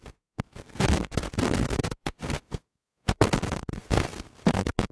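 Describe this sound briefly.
Irregular bursts of rough noise on the microphone, each cutting in and out abruptly with dead silence between.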